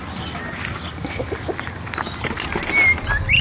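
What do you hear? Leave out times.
Steel rebar being tied with wire and pliers, with scattered light metal clicks and scrapes.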